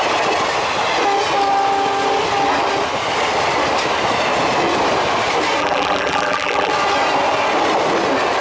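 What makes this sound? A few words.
diesel train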